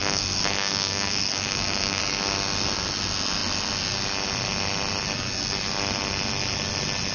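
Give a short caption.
Tattoo machine buzzing steadily while tattooing skin.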